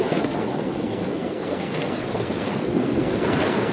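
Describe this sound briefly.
Steady rushing and lapping of fast-flowing water at a river mouth swollen by the high tide.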